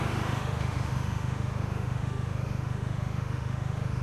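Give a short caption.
A car engine running with a steady low throb.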